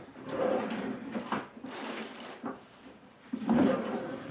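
Rustling and light knocks of things being handled, in short irregular bursts.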